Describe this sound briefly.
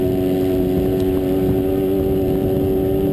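Dirt track motorcycle engine running hard at steady high revs, its pitch creeping slightly upward, heard from on board at speed over a low rumble of wind.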